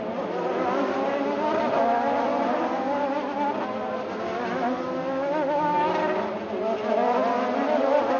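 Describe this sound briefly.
Grand Prix race car engines at high revs, their pitch repeatedly rising and falling as cars pass.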